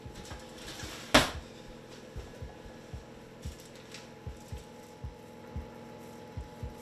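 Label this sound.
knife cutting meat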